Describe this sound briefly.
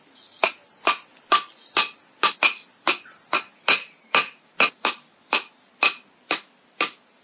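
Wooden club driving thin bamboo stakes into the ground.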